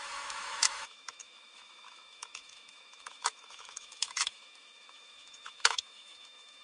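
Handling noise: scattered small clicks and knocks as parts and wires are fitted into a sheet-metal control box, with the sharpest knocks about half a second in and about five and a half seconds in. A steady hiss stops abruptly about half a second in.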